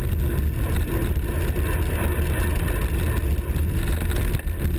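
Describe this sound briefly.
Wind buffeting a stem-mounted GoPro's microphone on a road bicycle moving at high speed: a loud, steady low rumble.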